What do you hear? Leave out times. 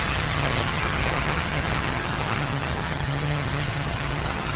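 Steady wash of rain and wet-street traffic noise, with a vehicle engine humming louder a few times.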